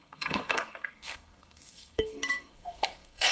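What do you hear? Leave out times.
Silicone spatula stirring custard in a glass bowl set in an ice-water bath.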